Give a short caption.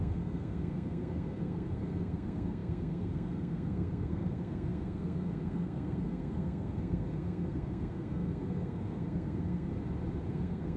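Jet airliner's turbofan engines and rushing air heard from inside the cabin in flight: a steady drone with a constant low hum running through it.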